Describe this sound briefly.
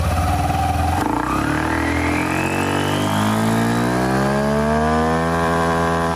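Yamaha NVX scooter's single-cylinder engine idling.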